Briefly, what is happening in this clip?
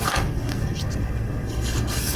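Sheets of paper rustling as they are handled and shuffled.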